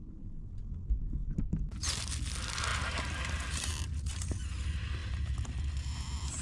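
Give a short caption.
RC rock crawler's electric motor and twin-speed transmission whining, the pitch rising and falling with the throttle, while its tyres scrape and crunch over rock.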